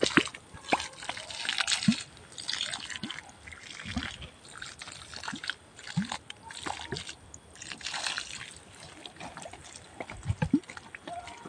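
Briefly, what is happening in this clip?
Water from a hand-held hose pouring and splashing onto wet soil, with irregular spatters and drips.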